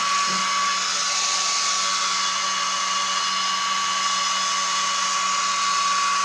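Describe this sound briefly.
Hand-held hair dryer running steadily, blowing air to dry a freshly bathed cat's wet fur. Its rush of air carries a steady high whine at one pitch and a low hum, and it swells a little as the dryer is moved about.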